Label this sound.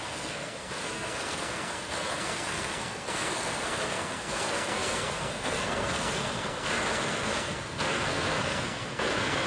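waves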